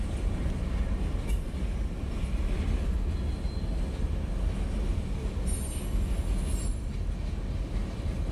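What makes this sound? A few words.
freight train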